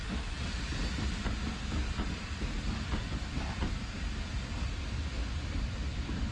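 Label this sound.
steam train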